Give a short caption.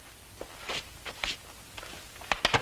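Scattered light knocks and clicks of tableware and chairs at a small kitchen table.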